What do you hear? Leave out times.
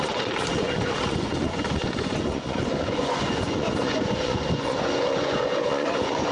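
PZL W-3A Sokol twin-turboshaft helicopter hovering and manoeuvring low: steady rotor chop with a continuous high turbine whine.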